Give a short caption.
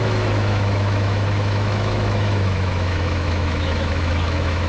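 Coach bus diesel engine held at high revs under load while its chained rear wheels spin in deep mud.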